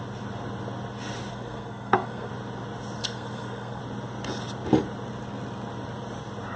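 Steady low electrical hum, broken by two sharp knocks about two and five seconds in and a faint click between them; the second knock comes as a ceramic mug is taken up from the table.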